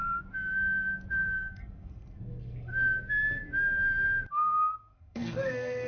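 A person whistling a slow tune of about eight clear held notes, with a short break about two seconds in and a lower closing note.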